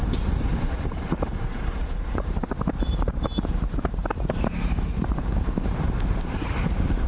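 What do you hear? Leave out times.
Wind buffeting the microphone on a moving vehicle, over a steady low rumble with frequent small knocks and rattles.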